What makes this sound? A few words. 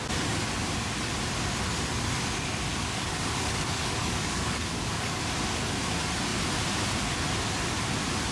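noise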